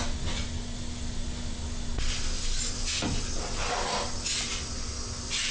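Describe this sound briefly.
Scattered rustles and light knocks from hands handling a clamp meter and its test leads.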